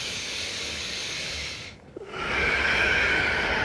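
A man's deep breath close to a headset microphone: an inhale of about two seconds, then, after a brief pause, a longer and louder exhale.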